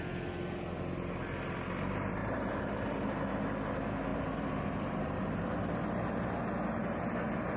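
An engine running steadily, growing louder about two seconds in.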